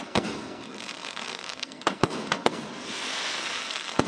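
Fireworks display: sharp bangs of bursting shells, several in quick succession a little past one and a half seconds in, with a hiss of crackling effects swelling and fading between them.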